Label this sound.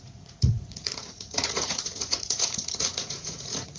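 plastic wrapper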